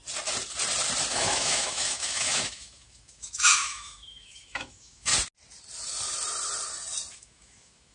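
Water running in two hissing spells, the first about two and a half seconds, the second about a second and a half, with a sharp click between them.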